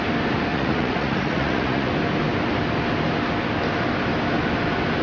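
Steady factory-floor machinery noise: a dense, even rumble with a faint steady hum running through it.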